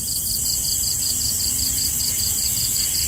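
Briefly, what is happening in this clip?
Night insects chirping in a high, rapid, evenly pulsing trill that stops briefly a few times, over a steady higher hiss, with a few faint clicks.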